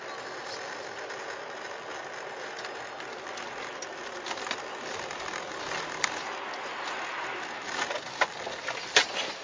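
Car on the move, heard from a dashcam inside it: steady road and tyre noise, with a few sharp knocks in the last few seconds, the loudest near the end.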